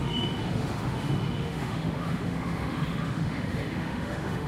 Montigny-lès-Metz, France - irish train in the park